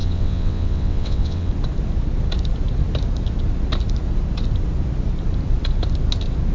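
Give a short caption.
Wood pigeon pecking seed from a plastic feeder tray: faint, irregular sharp clicks of its beak striking seed and tray, over a low steady background rumble.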